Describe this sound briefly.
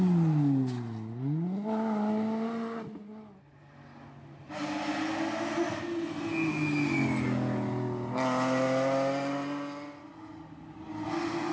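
Rally cars on a closed asphalt stage, several in turn, each engine revving hard as it approaches and passes. The engine pitch drops sharply and climbs again several times, as at each lift and gear change.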